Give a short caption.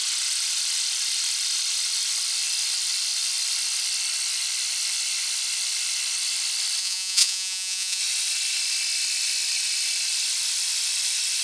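LEGO Technic model engine with square plastic pistons, turned by a small electric motor and running steadily: a continuous plastic clatter and whir of the pistons, crankshaft and gears.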